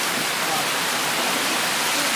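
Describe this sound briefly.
Steady rain falling, an even hiss of water on the ground and surfaces.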